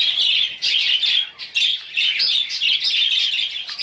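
Many caged pet birds chattering and chirping together in a dense, unbroken high-pitched chatter of short calls.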